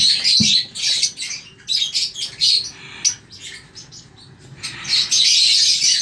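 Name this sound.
lovebirds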